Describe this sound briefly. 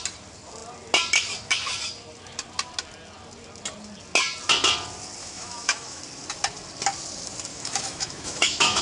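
Metal spatula clattering and scraping against a wok as char koay teow is stir-fried over a charcoal fire, with oil sizzling between the strikes.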